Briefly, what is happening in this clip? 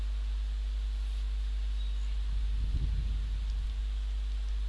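Steady electrical mains hum with a buzzy stack of overtones, picked up by a desktop recording setup.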